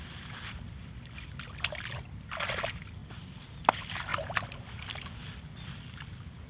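Hands scooping and squelching in wet mud and shallow water, a few short splashy scrapes between about one and a half and four and a half seconds in, with one sharp tap in the middle.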